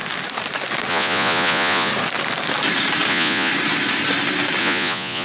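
Steady hiss with scattered sharp clicks and crackles, and a faint low hum coming in about three seconds in.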